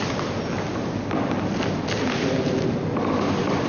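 Ballet dancers' feet shuffling and stepping softly on a stage floor as a man lifts his partner onto his shoulder, with a few faint knocks.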